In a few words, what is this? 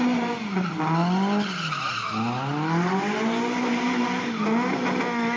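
car engine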